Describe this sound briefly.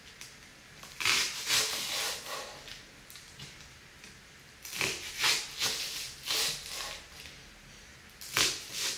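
Kitchen knife slicing a long green onion on a wooden cutting board: crisp crunching cuts in about six short runs of strokes.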